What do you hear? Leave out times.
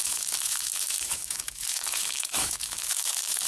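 Pink floam slime, packed with small foam beads, being squeezed and kneaded by hand: a dense, continuous crackling and crunching of the beads as the slime is pressed and pulled.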